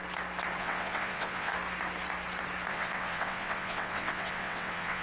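Applause from people clapping close to the microphone: sharp, even claps about three or four a second that fade out about four seconds in, over a steady low hum.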